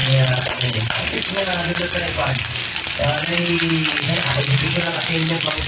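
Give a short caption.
Pork, red onion and garlic sizzling in hot oil in a frying pan, with a wooden spoon stirring and knocking sharply against the pan several times.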